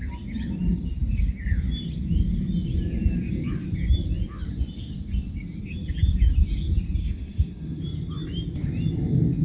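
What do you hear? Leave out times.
Many short bird chirps and calls over a steady high insect drone, outdoors at dusk.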